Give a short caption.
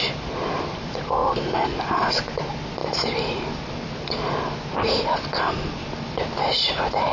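Whispered speech, continuous, with hissing sibilants and a few soft clicks, over a faint steady low hum.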